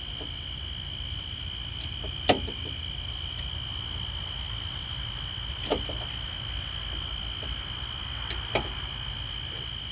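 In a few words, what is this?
hand tools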